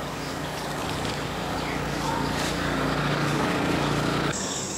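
Outdoor ambience with a low motor hum that grows gradually louder and then cuts off suddenly about four and a half seconds in, leaving a high steady insect drone.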